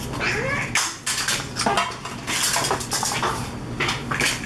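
Metal muffin tins clinking and rattling in irregular sharp clicks as paper cupcake liners are pressed into the cups and the tins are handled.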